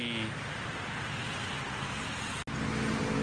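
Passing road traffic as a steady rushing noise, broken off suddenly near the end and followed by a steady engine hum.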